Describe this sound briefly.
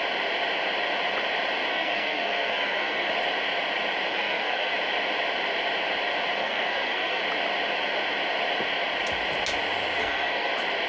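White noise machine hissing steadily.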